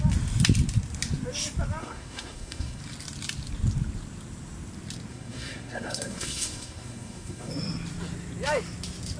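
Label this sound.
wind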